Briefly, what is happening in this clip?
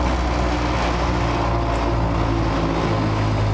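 Truck cabin noise while cruising on a highway: a steady low engine hum over road and tyre noise.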